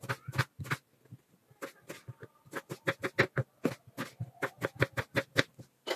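Kitchen knife chopping peeled aubergine on a plastic cutting board: a quick run of sharp taps, sparse at first and then about four a second, bunching together near the end.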